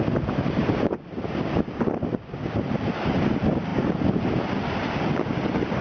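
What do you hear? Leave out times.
Heavy storm surf from a hurricane's swell breaking and washing over rocks, mixed with strong wind buffeting the microphone. It is a loud, steady rush with a few brief drops.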